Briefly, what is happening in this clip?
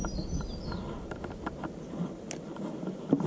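Handling noise from a fishing rod and reel being worked during a retrieve.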